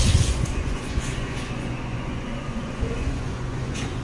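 Rumbling microphone handling noise from a phone being carried, strongest in the first second, with a brief hiss fading out at the start. After that, steady low background noise in an empty room.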